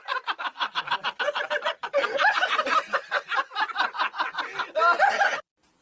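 Rapid staccato laughter: a fast string of short 'heh' bursts, about six or seven a second, that cuts off suddenly near the end.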